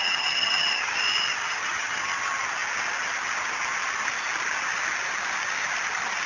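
Large crowd cheering and applauding steadily. Near the start a shrill whistle sounds from the crowd, a long note of about a second and then a short one.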